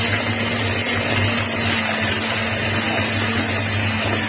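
Electric hand mixer running steadily at speed, its beaters churning through boiled potato chunks with butter and cheese to mash them.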